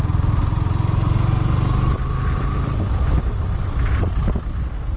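Motorcycle engine running steadily on the move, with an even low drone throughout.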